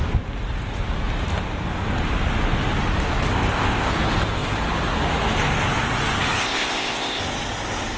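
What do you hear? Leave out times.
Road traffic passing on a wet city street.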